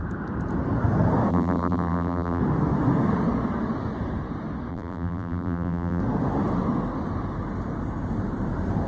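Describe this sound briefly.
Road traffic: cars passing close by one after another, the sound swelling and fading with each.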